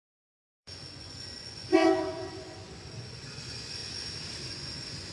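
A Daewoo diesel railcar train approaching the station blows its horn once, a short loud blast about one and a half seconds in that fades out, over the steady rumble of the train drawing nearer. The sound cuts in after a second of silence.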